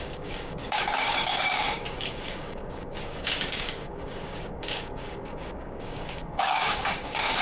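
Small hard candies, Skittles, dropped and rattling into clear drinking cups, with two loud bursts of clatter about half a second in and again near the end, and light scattered clicks between.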